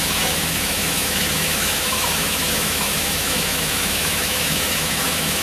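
Water running steadily from a tap as a gutted milkfish is rinsed under it.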